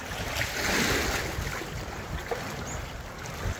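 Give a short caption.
Sea waves surging and washing through a narrow rock gully, with wind buffeting the microphone.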